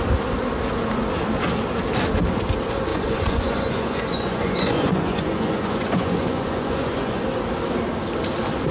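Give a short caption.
Honeybees buzzing in a steady, faint hum over an open hive.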